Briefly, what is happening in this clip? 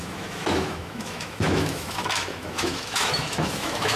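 Pigs in a metal livestock trailer.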